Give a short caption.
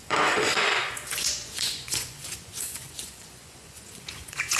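Slime being squeezed and pressed by hand: clusters of sharp pops and crackles separated by quiet pauses.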